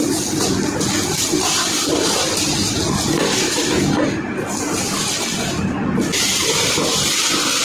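Knives slitting the clear plastic shrink-wrap on a cardboard box, with the film crinkling and tearing as it is pulled off; the crinkling gets louder for the last two seconds or so.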